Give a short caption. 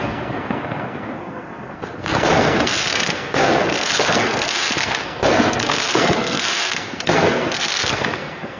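Consumer fireworks going off.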